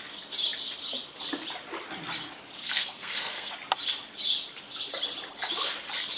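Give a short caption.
Licorice-root sherbet poured in a long stream from a raised bowl, splashing steadily into a metal basin and frothing up into foam.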